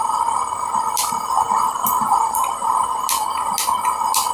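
Bulin gas camping stove burner running under a lidded pot: a faint, steady hiss, not a loud stove, with a few sharp clicks scattered through it.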